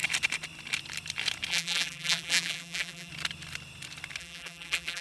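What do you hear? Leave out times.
Soup powder tipped from a paper sachet into a steel pot and stirred with a plastic spoon: rustling of the sachet and quick light clicks of the spoon against the pot, over the steady low sound of a portable gas stove burning beneath.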